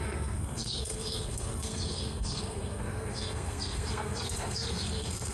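Honey bees buzzing around an opened brood comb, a steady hum that wavers in pitch as bees fly close by.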